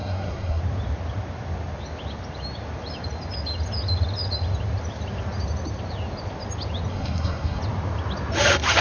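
Small birds chirping over a steady low outdoor rumble. Near the end, rhythmic strokes of a hand saw cutting timber begin.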